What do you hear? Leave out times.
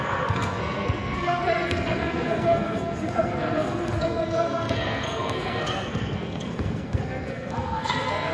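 Basketball game in a large echoing gym: the ball bounces on the court amid voices.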